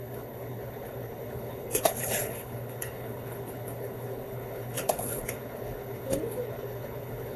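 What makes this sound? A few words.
pot and spoon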